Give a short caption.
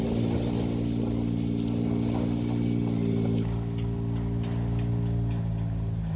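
Nissan Xterra's engine working steadily under load on a steep off-road hill climb.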